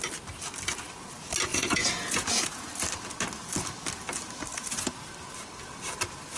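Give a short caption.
Hands pressing and stretching soft yeast dough out across an oiled silicone mat in a baking tray: irregular soft pats and light taps.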